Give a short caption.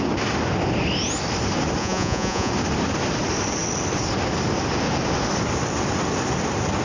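Loud, steady rush of freefall wind buffeting a 360 action camera's microphone.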